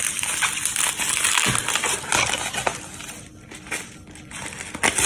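Plastic bubble wrap crinkling and crackling as a bundle of cards wrapped in it is handled, then cut open with scissors, with a few sharp snips near the end.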